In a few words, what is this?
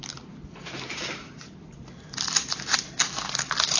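wax pack wrapper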